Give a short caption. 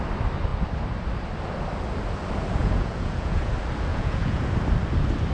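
Wind buffeting the microphone over waves washing up the shore.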